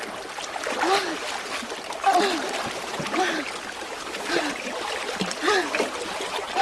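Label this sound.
woman gasping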